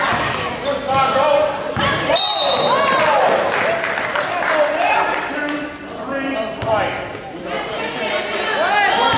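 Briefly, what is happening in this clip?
Voices and shouts of players and spectators echoing in a large gymnasium, with a basketball bouncing now and then on the hardwood court.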